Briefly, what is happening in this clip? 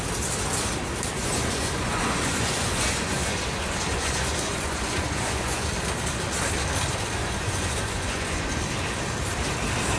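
Freight cars rolling past close by: a steady rumble with wheels clattering over the rail joints.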